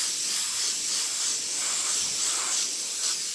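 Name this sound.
airbrush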